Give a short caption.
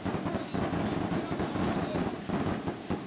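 Dense, unbroken barrage of firework rockets going off.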